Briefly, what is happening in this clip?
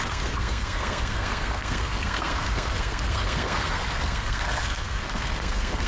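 Estuary water lapping and trickling against the rocky shore at the water's edge, with wind rumbling on the microphone.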